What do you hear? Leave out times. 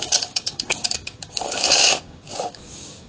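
Deli Home Series 3 m tape measure being worked by hand: the blade clicks and rattles as it is handled.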